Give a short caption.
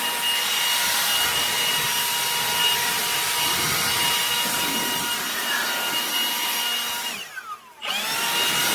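Vacuum cleaner motor running with a steady high whine.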